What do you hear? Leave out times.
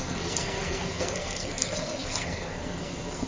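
Thin taro-stolon curry simmering in a pan and stirred with a wooden spatula: faint liquid sloshing and bubbling.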